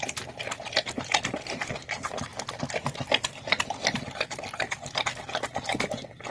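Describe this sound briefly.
A dog eating a rice meal out of a bowl: a dense, continuous run of chewing and mouth-smacking clicks, broken by a few short pauses.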